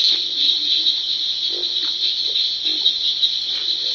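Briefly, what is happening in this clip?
Night chorus of swamp frogs and insects: a dense, steady, high-pitched pulsing trill.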